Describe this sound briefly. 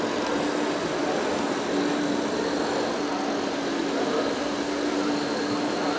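Hydraulic scale RC tipper truck running, a steady hum with one constant tone over the even background noise of a large hall.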